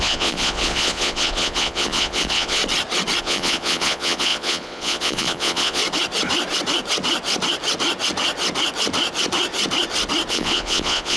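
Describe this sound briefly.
Bahco Laplander folding saw cutting through a dry dead log three to four inches thick, in brisk, even back-and-forth strokes.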